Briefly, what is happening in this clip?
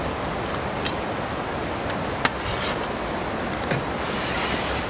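Steady rush of a mountain stream, with a few sharp clicks and knocks of camping gear being handled.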